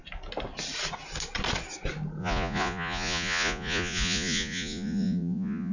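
Cardboard gatefold LP jacket being handled and turned around: rustling and scraping of the sleeve with a few sharp clicks, settling down near the end.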